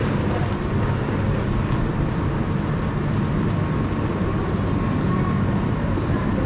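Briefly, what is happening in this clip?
Steady low hum and rumble of a covered railway station platform.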